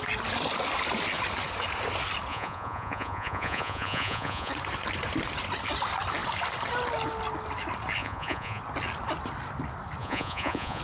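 A flock of mallards on a pond: scattered quacks and short calls over frequent small splashes in the water.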